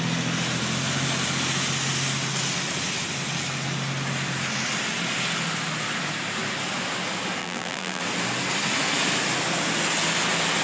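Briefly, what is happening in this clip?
Fast-flowing floodwater rushing across a street.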